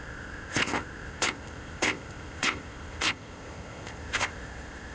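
Sharp knocks, five in a row about every 0.6 s, then a fainter one. They are most likely a stick tapping to knock a June bug loose. A faint steady high tone hums underneath.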